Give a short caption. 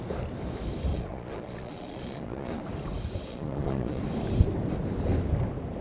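Gusty wind buffeting the microphone over choppy lake water lapping at the shore: a steady rushing noise that swells and eases.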